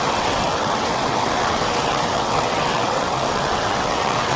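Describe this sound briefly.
Heavy rain falling, a steady dense hiss.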